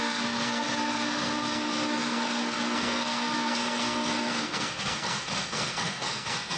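Norfolk & Western Class J No. 611, a 4-8-4 steam locomotive, running with its exhaust chuffing about three to four times a second under a long chime-whistle blast. The whistle stops about four and a half seconds in, and the chuffing then fades away.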